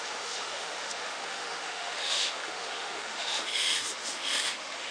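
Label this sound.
stream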